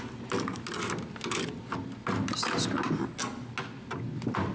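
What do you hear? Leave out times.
Irregular small clicks and taps of screwdrivers and fingers on the metal chassis and plastic fan housings of an LCD projector being taken apart, with a sharper click now and then.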